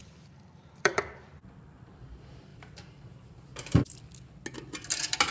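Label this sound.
coin slide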